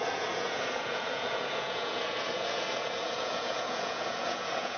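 Blowtorch flame burning with a steady rushing noise, held against a cow's head to singe off the hair and blackened skin.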